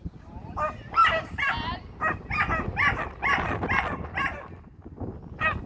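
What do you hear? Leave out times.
Dog barking repeatedly in quick runs of short barks, with brief pauses between runs.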